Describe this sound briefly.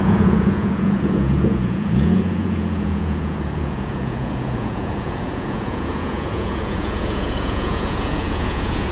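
Road traffic.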